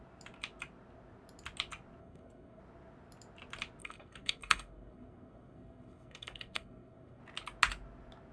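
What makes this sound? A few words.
keyboard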